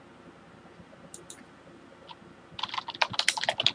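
Typing on a computer keyboard: a few scattered keystrokes, then a quick run of typing starting a little before the end.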